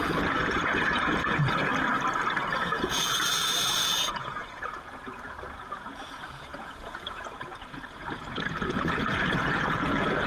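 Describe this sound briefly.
Scuba diver's breathing through a regulator, heard underwater: three long stretches of gurgling exhaust bubbles, each ending in a short high hiss, with quieter pauses between breaths.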